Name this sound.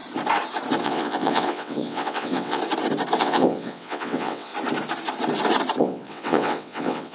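rasping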